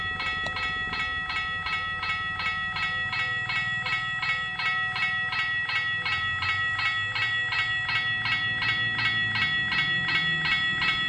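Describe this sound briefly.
SUELE electromechanical level-crossing bells ringing in rapid, even strikes.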